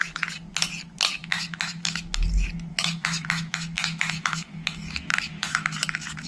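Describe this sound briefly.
Metal teaspoon stirring a thin, watery shampoo-and-salt slime mixture in a glass bowl: a quick, irregular run of small clicks and scrapes of spoon against glass.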